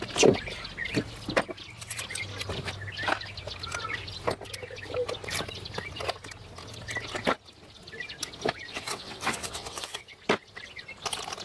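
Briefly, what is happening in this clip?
Irregular clicks and knocks of hands and a screwdriver working on a Faema MPN grinder's metal burr housing.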